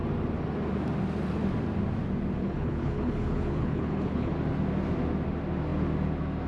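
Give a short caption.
Passenger boat's engine running with a steady low drone.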